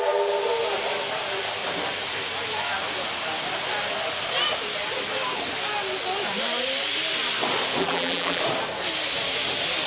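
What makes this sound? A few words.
steam locomotive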